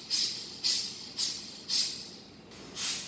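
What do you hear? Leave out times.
A man's rapid, forceful breaths through the nose with one nostril held closed by hand, in fast alternate-nostril pranayama (anulom vilom).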